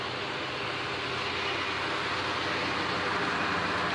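1977 GMC pickup truck's engine idling steadily, a constant low hum with a hiss over it, left running to warm up after a cold start.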